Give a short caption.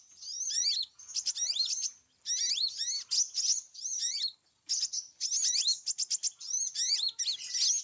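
Crimson sunbird (kolibri ninja) calling as a bird-lure recording.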